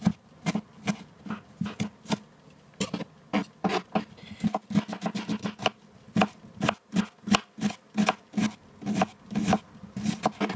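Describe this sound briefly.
Kitchen knife dicing dry onions on a wooden cutting board.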